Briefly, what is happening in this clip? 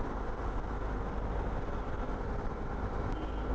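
Suzuki V-Storm 250 SX's single-cylinder engine running steadily at cruising speed, under heavy wind and road noise on the bike-mounted microphone.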